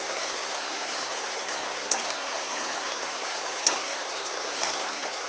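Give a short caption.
Shallow river running over a riffle: a steady rushing hiss of flowing water, with a few brief sharp ticks scattered through it.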